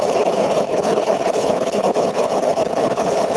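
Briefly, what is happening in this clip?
Steady drone of a helicopter's engine and rotor, heard from inside the cabin.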